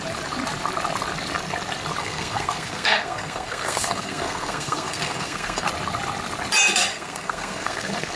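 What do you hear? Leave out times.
Coconut cream bubbling at a simmer in a pot, with a metal spoon stirring and clinking against the pot now and then.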